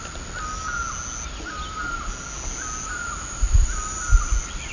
Soundscapes > Nature
Morning Ambience, Pang Ung, Thailand (March 13, 2019)
Morning recording at Pang Ung, Thailand, on March 13, 2019. Includes birds, insects and calm natural sounds near the lake.